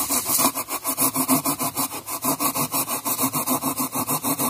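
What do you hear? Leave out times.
A blade sawing back and forth through the wall of a styrofoam cooler to cut a round hole for a fan.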